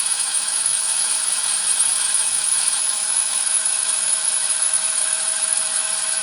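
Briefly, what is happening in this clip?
Astro-Physics 3600 telescope mount's drive motor and gear train slewing on its newly replaced gears: a steady machine whine made of several tones.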